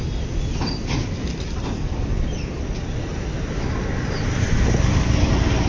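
Passenger train coaches rolling across a steel truss railway bridge: a steady rumble of wheels on the rails with a few sharp clacks about half a second in, growing louder near the end.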